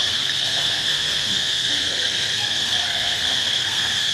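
Steady chorus of insects, a continuous high-pitched buzz that holds the same level throughout.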